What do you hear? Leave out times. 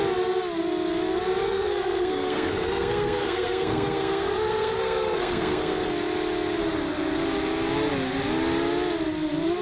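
FPV quadcopter's electric motors and propellers whining, heard from its onboard camera. Several close tones rise and fall together as the throttle changes through fast, low flying.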